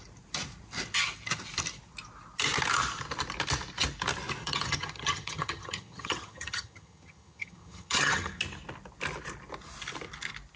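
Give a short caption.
Die-cast toy cars and a plastic toy car-wash playset being handled: scattered small clicks, taps and rattles, with a few sharper knocks.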